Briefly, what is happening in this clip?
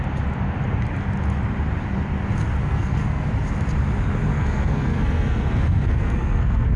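A low vehicle engine hum over steady outdoor rumble.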